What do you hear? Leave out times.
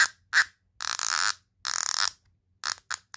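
Freehub of a Tactic TR01 rear bicycle hub turned by hand in short strokes.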